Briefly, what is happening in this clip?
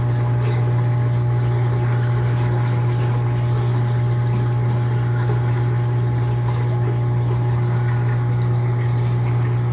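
Reef aquarium equipment running: a steady low hum from the tank's pump with water trickling and circulating softly over it, and an occasional faint drip.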